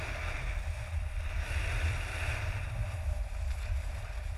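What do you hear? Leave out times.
Wind buffeting a pole-mounted GoPro during a snowboard run, over the hiss and scrape of the board sliding on groomed snow, which swells now and then.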